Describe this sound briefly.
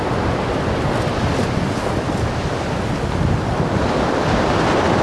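Small waves breaking and washing up a pebble beach, swelling and falling back in slow surges.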